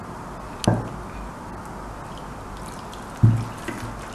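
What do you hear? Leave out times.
Water being added to a bowl of grated cucumber and wheat-flour dough: faint liquid and dripping sounds, with two short sudden sounds.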